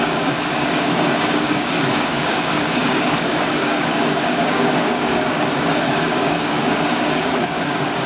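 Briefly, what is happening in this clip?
Vitamix 5200 blender motor running at a steady high speed, churning an already smooth strawberry-banana smoothie of fruit and milk; an even, unchanging motor hum with a whirring rush.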